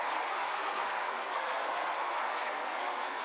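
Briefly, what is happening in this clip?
Hurricane-force wind and driving rain: a loud, steady rushing noise that never lets up.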